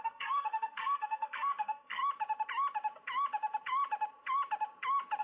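A bird call repeated nearly twice a second. Each phrase is a rising-and-falling note followed by two or three short clipped notes a little lower.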